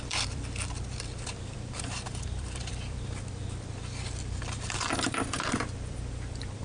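Small cardboard tube box being opened by hand and a glass 6X4 rectifier tube slid out of its sleeve: a couple of light clicks at the start, then a short cluster of scraping clicks and rustles a little past the middle.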